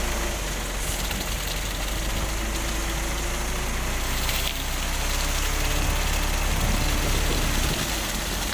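Concrete mixer truck's diesel engine running steadily with a low rumble as the drum discharges concrete down the chute. The low rumble eases a little about seven and a half seconds in, and a few irregular knocks come near the end.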